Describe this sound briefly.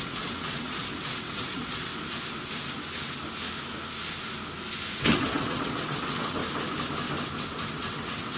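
Small homemade brass twin-cylinder model steam engine running slowly on steam: a steady hiss of steam broken into quick, regular exhaust puffs.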